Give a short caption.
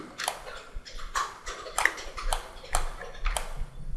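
Computer mouse and keyboard clicking: about a dozen short, sharp clicks at uneven intervals.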